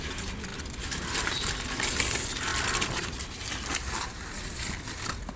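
Dry soil crumbling and scraping as a clump of turmeric rhizomes is dug out and pulled up by hand: a faint rustle with scattered small crackles, busiest in the middle and dying down near the end.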